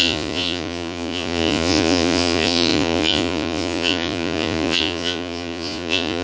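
A few small pieces sizzling in a little hot oil in a black wok, stirred with a metal spatula that scrapes and clicks sharply against the pan about once a second. A kitchen extractor hood fan runs steadily underneath.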